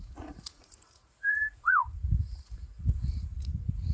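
Two short, clear whistled notes about one and a half seconds in: the first held steady, the second swooping up and back down. Low rumbling noise comes and goes around them.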